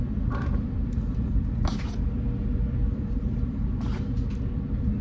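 A measuring spoon scooping sugar from a plastic bin and tipping it into a metal bread-machine pan: a few short scrapes, with a brief rustle of pouring sugar about two seconds in. A steady low rumble runs underneath.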